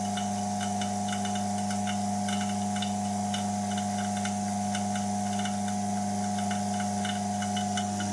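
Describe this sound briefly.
Homemade fusor's high-voltage supply and vacuum pump running.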